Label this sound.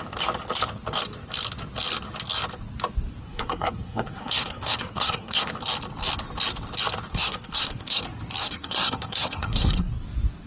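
ratchet wrench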